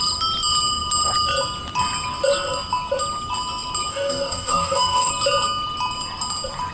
Montargil, Ponte de Sor Municipality, Portugal - goat bells
Goats on a field, bells ringing, Foros dos Mocho, Montargil, stereo, church-audio binaurals clipped on fence, zoom h4n
14 February 2012, 08:39